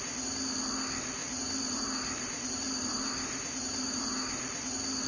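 Steady high-pitched insect chorus that holds level throughout, with a steady low hum underneath.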